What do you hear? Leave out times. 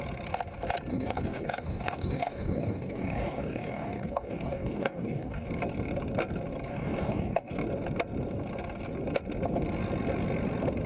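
Wind rushing over a handlebar-mounted camera on a moving trail-a-bike, a steady dense noise, mixed with riding noise from the bike: frequent small clicks and knocks.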